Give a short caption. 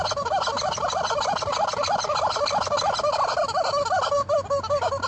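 Yellow rubber chicken squeak toy squawking over and over as a horse chomps and squeezes it in its mouth: a fast, nearly unbroken run of honking squeaks.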